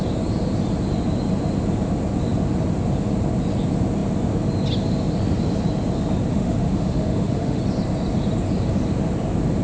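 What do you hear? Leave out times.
Steady low rumble and hum of a Shinano Railway 115 series electric train running slowly on a test run, even in level throughout, with a few faint high chirps of birds now and then.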